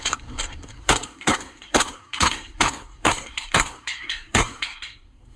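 A fast string of about nine gunshots, a little under half a second apart, during a multigun stage, with metal ringing after the last few shots as steel targets are hit.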